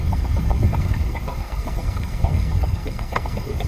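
Small waves lapping and plinking against a fishing boat's hull in a quick, irregular patter, over a steady low rumble of wind on the microphone.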